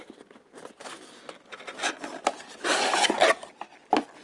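Cardboard product boxes being handled: light taps, knocks and slides of the paper packaging, with a louder rustling scrape about three seconds in.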